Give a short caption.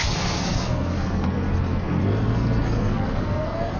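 Emergency vehicle siren wailing slowly.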